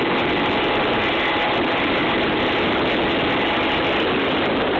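Yamaha Aerox scooter being ridden at a steady speed, its engine running loud and steady under load, mixed with wind rushing over the microphone.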